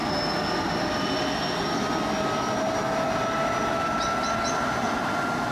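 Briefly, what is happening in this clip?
Southeastern Class 465 Networker electric multiple unit pulling away as it accelerates, its traction motors giving a thin whine that climbs slowly in pitch over a steady running rumble.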